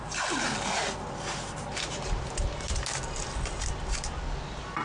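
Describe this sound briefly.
Scraping, rubbing and light clicking knocks as a blue tool is poked into the gap behind a bench to fish out something dropped there.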